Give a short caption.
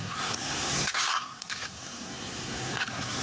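Sliced onions frying in hot oil in a large iron kadai, sizzling steadily, while a metal ladle stirs and scrapes through them in several short strokes.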